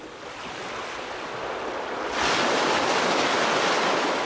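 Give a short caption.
Sea wave breaking on a sandy beach.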